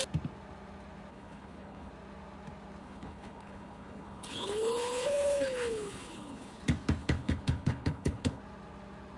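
Krups electric blade grinder grinding dried jalapeño peppers. It runs in a short pulse right at the start, then in a longer run about four and a half seconds in, its motor whine rising as it spins up and falling as it winds down. Near the end comes a quick run of about ten sharp knocks, about six a second.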